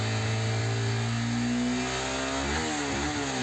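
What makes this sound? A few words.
motorcycle engine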